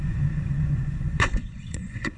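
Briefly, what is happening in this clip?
Underwater recording of a freediver spearfishing.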